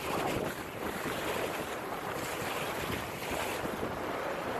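Wind buffeting the microphone over the rush and splash of choppy water along the hull of a small sailboat under way, a little gustier in the first second.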